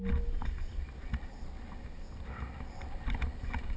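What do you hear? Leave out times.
Mountain bike riding over a dirt singletrack, picked up by a bike-mounted GoPro Hero2: a steady low rumble with small rattles and clicks from the bike. There are two sharp knocks.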